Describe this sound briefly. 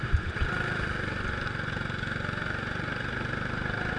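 Go-kart engine running hard under the driver, its note rising repeatedly as the kart accelerates and dropping away as the throttle is lifted, over a steady rushing hiss.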